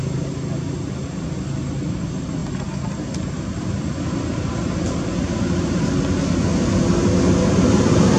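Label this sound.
motor vehicle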